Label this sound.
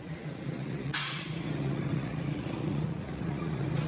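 motor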